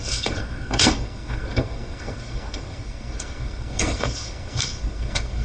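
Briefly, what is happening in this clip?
Scattered clicks and light knocks of hands working among wires and test-lead clips inside an open power amplifier's metal chassis.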